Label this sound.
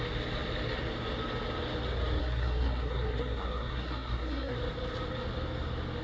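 ventilation machinery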